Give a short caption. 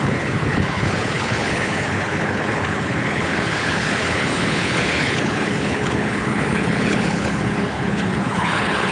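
Busy city road traffic: motorcycles, auto-rickshaws and cars running and passing steadily.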